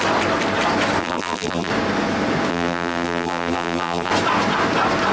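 Repeated scratchy drawing strokes on paper pinned to an easel board, coming in quick runs that grow busier near the end, over a steady room hum.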